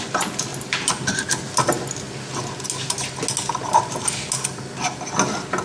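Irregular light clicks and taps of metal being handled: the aluminium body of a Harvard Impactor air sampler and its small brass fitting, worked by hand as the sampler is closed up.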